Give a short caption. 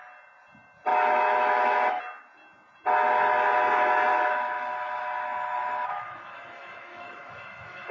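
Automated wayside horn at a railroad grade crossing sounding a chorded train-horn blast again and again to warn road traffic of an approaching train.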